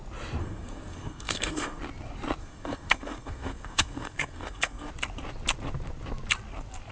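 Close-miked crunchy chewing: a person eating crisp food, with sharp, irregular crunches about two a second.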